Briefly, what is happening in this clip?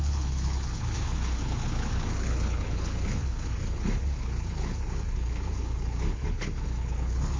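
A motor vehicle's engine running loud and close at a steady low pitch.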